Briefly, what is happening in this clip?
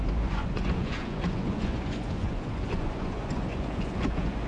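Fast river water rushing and wind rumbling on the camera microphone, with scattered knocks and scrapes as a loaded belly boat is dragged over gravel and pushed out into the current.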